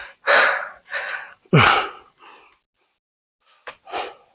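A hiker breathing hard from an uphill climb: a quick run of heavy exhales, one of them voiced as a sigh that falls in pitch about two seconds in, then a short pause and a softer breath near the end.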